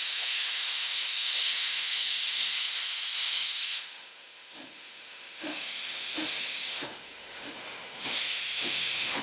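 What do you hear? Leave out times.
Steam locomotive starting away.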